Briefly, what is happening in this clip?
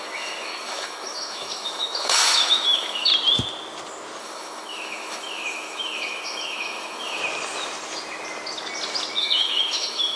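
Gränsfors Bruk Wildlife Hatchet (Vildmarksyxa) chopping wood.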